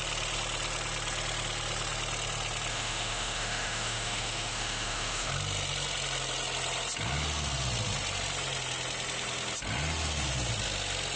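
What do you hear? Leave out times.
Renault Clio II petrol engine idling steadily.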